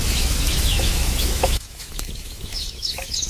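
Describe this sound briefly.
Dry coconut frond and twigs catching fire, a low rustling and crackling with scattered faint clicks, over birds chirping.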